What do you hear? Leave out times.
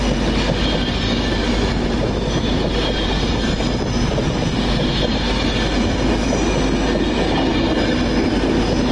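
Class 390 Pendolino electric multiple unit pulling out and running past close by.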